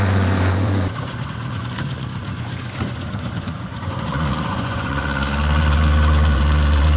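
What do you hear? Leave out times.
Boat's outboard motor running steadily, heard from aboard as a low drone.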